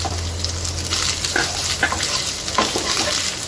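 Freshly grated coconut sizzling in hot oil with whole spices in a non-stick kadhai. A wooden spatula stirs it, clicking against the pan a few times, most sharply about two and a half seconds in.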